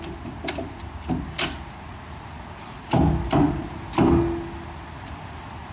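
Heavy steel truck wheel hub being worked onto the axle spindle, clunking metal on metal several times as it shifts and seats, each knock ringing briefly; the loudest comes a little after four seconds in.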